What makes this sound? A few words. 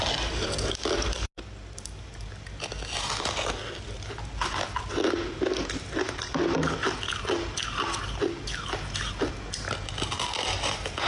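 ice chewing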